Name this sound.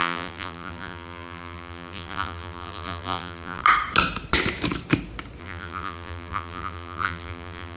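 plastic tube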